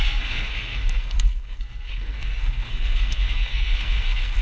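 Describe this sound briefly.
Wind rushing over a rider-worn GoPro's microphone on a fast mountain-bike descent, with steady rumble from the tyres on a rough trail.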